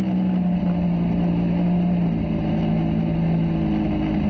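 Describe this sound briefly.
Outboard jet-drive motor on a jon boat running steadily underway.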